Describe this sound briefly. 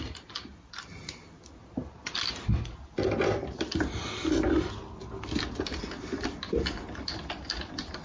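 Flat-head screwdriver working stiff screws out of the steel deck panel of a Suffolk Super Colt mower: small metallic clicks and scraping.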